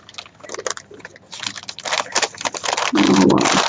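Crinkled paper being unfolded and smoothed out by hand: irregular crackling and rustling, busiest in the second half.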